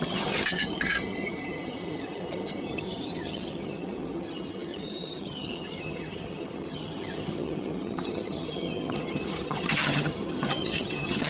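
Outdoor ambience of insects chirring steadily, with occasional short bird chirps. A few brief clinks and knocks sound about half a second in and again about nine and a half and eleven and a half seconds in.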